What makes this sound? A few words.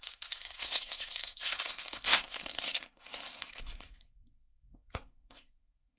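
card pack wrapper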